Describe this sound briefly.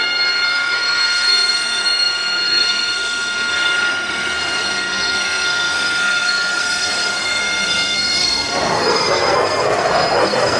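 F/A-18 Hornet's twin jet engines.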